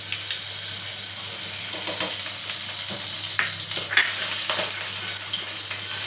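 Desi ghee melting and sizzling in a hot aluminium kadai, a steady hiss, while a wooden spoon scrapes and knocks against the pan several times from about one and a half seconds in.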